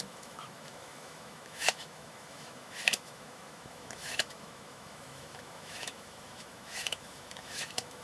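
Stiff game cards handled one at a time, slid off one stack onto another, giving about ten faint, short card snaps at irregular intervals.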